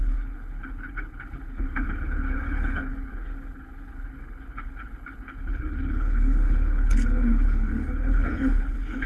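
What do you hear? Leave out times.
ATV engine running under changing throttle, revving up and easing off in repeated surges, with a few sharp clicks along the way.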